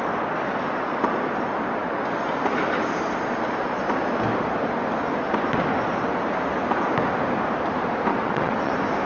대한민국 서울특별시 서초구 우면동 - Yangjaecheon Basketball Court
A person practising basketball alone at the Basketball court, nearby Yangjaechon.
Stream flowing, basketball bouncing, nice reflection.
양재천 주변 농구장에서 농구공을 연습하는 사람의 소리.